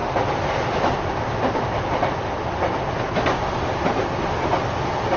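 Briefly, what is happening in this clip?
Interior running noise of a Sotetsu 12000 series electric train at speed: a steady rumble of wheels on rail with scattered clacks over rail joints.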